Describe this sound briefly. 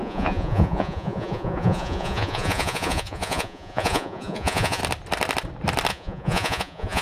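Footsteps crunching over broken roof tiles and debris.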